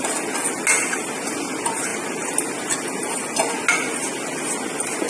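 A steel bowl clinking against a steel mixer-grinder jar as soaked rice is tipped and scraped into it: two sharp clinks, about a second in and just before four seconds, over faint steady background hiss.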